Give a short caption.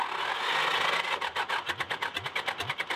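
Old diesel tractor engine being cranked and starting to fire, its new injectors still purging air.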